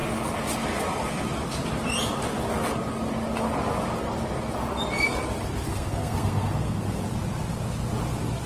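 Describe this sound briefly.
Mobile concrete mixer pump machine running steadily, a continuous mechanical noise with a low hum.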